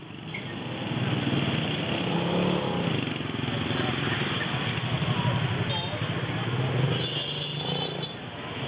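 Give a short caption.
Busy street ambience: motorbike engines running and passing, with voices talking in the background.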